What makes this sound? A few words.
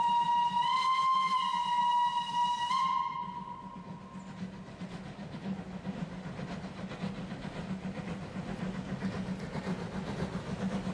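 steam train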